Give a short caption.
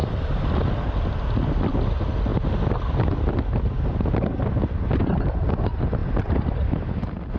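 Road and wind noise from a vehicle moving at speed.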